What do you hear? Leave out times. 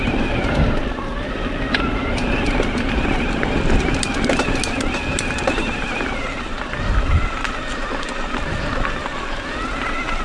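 Mountain bike rolling along a dirt and rock trail.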